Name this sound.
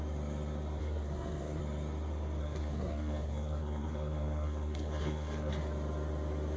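tractor engine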